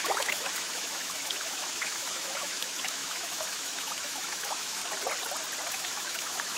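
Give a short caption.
Steady bubbling and trickling of aquarium water, with small irregular pops throughout.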